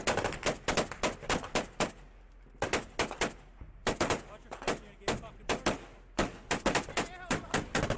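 Close automatic gunfire from soldiers' rifles and machine guns, in rapid strings of shots that stop briefly about two, three and a half and five and a half seconds in before starting again.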